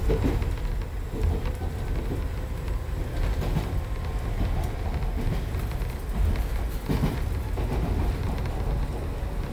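A train running: a steady low rumble inside the carriage, with a couple of short knocks.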